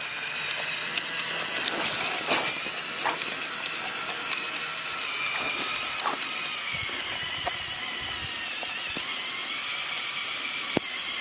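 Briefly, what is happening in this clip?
LEGO Technic 42129 Mercedes-Benz Zetros trial truck driving, its electric motors and gear train whining steadily with the pitch wavering up and down as the load changes.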